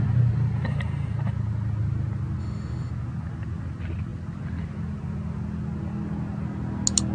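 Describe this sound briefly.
A steady low rumble like an engine running.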